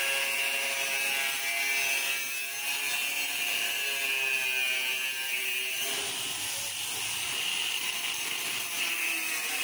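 An electric power tool working galvanized steel sheet, its motor pitch wavering up and down under load over a harsh metallic hiss. It cuts off suddenly near the end.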